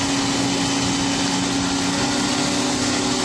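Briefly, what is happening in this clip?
A motor running steadily with a constant hum over an even hiss.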